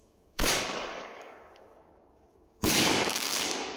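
A 38 mm single-shot firework shell fires: a sharp launch bang about half a second in, fading with an echo, then the shell breaks overhead about two seconds later with a second very loud bang and a longer echoing tail.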